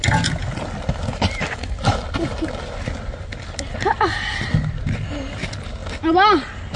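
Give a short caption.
Short, scattered stretches of people's voices talking outdoors.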